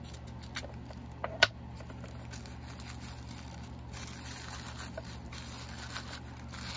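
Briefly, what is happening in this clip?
Scissors snipping open small packaging.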